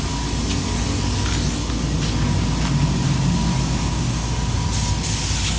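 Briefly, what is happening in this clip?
Gravity-feed air spray gun spraying gray primer onto a steel truck bed: a continuous hiss of compressed air and paint mist that swells and eases irregularly as the trigger is worked, over a steady low hum.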